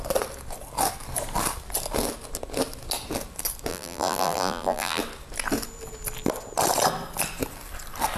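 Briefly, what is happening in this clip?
Close-miked crunching of a thin black sesame crisp being bitten and chewed, a dense run of sharp crisp cracks throughout, with louder bites now and then.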